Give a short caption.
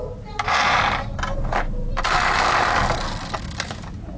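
Small clicks and rattles of a die-cast toy container truck's plastic and metal parts as it is turned over in the hands.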